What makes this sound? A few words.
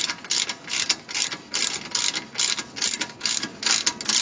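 ratchet wrench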